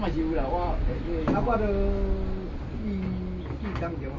Hualien-Taitung Coastal Highway, Fengbin Township - Tourists
Tourists, Hot weather, Traffic Sound, Sound of the waves